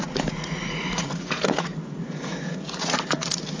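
Irregular clicks and scrapes of pebbles and mussel shells being moved by hand among wet shoreline rocks, as he searches under them for green crabs.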